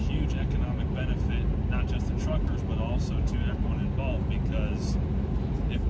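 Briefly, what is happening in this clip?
Steady drone of road and engine noise inside a moving semi-truck's sleeper cab, with a man's voice talking over it.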